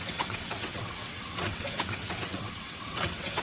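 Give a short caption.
Automatic tube filling and sealing machine running.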